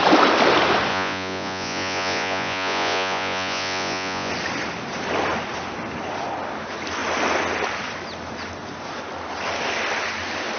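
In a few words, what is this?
waves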